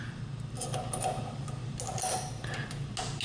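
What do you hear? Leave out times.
Light metal clinks and clicks from handling a ball-screw bearing block and its screws on a mill table. They come in several short clusters.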